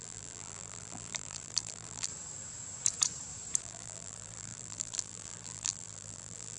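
A steady, high-pitched insect drone over quiet outdoor background noise, with a few faint, light clicks scattered through the middle.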